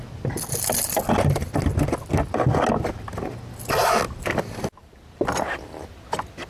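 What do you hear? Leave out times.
Handling noises on a bass boat deck as a freshly caught bluegill is unhooked and the rod and line are worked.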